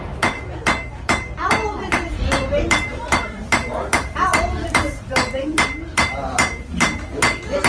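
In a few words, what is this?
hammer and anvil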